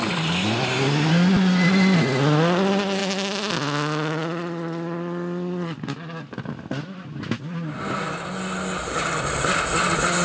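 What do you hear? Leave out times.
Škoda Fabia R5 rally car's turbocharged four-cylinder engine revving hard and shifting up through the gears as it drives flat out on gravel, the revs climbing and dropping again and again, with gravel noise under the tyres. Several separate passes follow one another with abrupt cuts between them.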